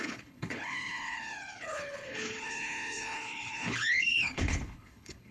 Door close Dave (1)
A door closing that needs its hinges oiled
close, creak, door, squeak